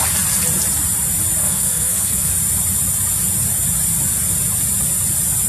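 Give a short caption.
Steady outdoor background noise: an even high hiss over a low rumble.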